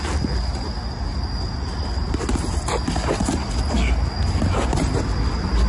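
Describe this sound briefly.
Irregular thuds, knocks and scuffs from two men sparring: feet shuffling on hard ground and boxing gloves landing.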